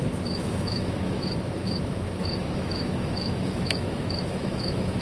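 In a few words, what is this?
cricket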